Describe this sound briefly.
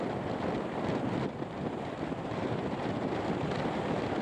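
Lockheed Martin C-130J Hercules turboprop engines running steadily as the aircraft taxis, with wind buffeting the microphone.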